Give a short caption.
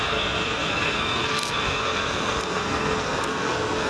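Two coupled Class 450 Siemens Desiro electric multiple units running into the platform, with electric motor whine and wheels rumbling on the rails, growing louder as the train comes alongside.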